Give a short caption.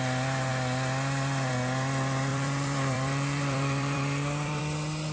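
Large chainsaw on a chainsaw mill ripping a big oak log into slabs, the engine held at steady high revs under load with small dips in pitch.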